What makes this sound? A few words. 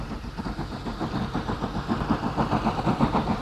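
steam train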